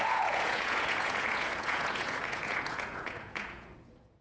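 Pub audience applauding and cheering at a live rock gig, with one brief cheer just after the start; the applause fades out to silence near the end.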